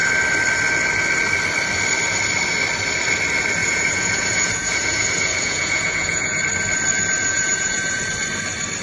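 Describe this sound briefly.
N scale Bachmann Dash 8-40CW model diesel locomotive with a DCC sound decoder, running with its train past the microphone: a steady high whine with running noise from the small speaker and mechanism.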